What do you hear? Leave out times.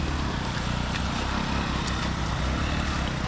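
Small motorcycle engine running as the bike rides through a shallow, rocky stream.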